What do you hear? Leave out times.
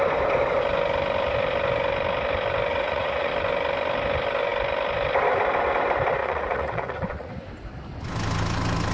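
Engine sound, most likely laid over the picture, since toy trailers have no motor.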